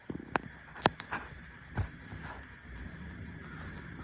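A handful of short sharp clicks and knocks in the first two seconds, the loudest about a second in, from a phone being handled against a window frame.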